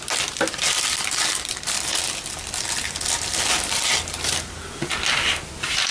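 Packaging crinkling and rustling in irregular bursts as it is handled; the sound stops shortly before the end.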